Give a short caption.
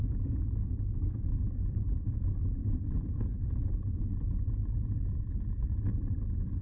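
Wind rumbling over the microphone of a camera riding on a cyclocross bike across bumpy grass, with faint rattles and ticks from the bike.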